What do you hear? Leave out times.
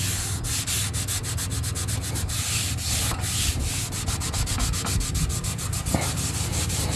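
A cloth rag wet with paint thinner rubbed quickly back and forth along a painted railing, a rapid rhythmic scrubbing hiss as it lifts old masking-tape residue.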